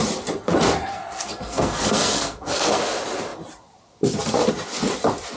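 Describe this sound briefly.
A shipping box of engine parts being opened and unpacked by hand: irregular rubbing, scraping and knocks.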